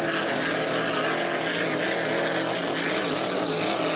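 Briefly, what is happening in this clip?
Racing hydroplane's engine running flat out: a loud, steady engine note with a spray hiss over it.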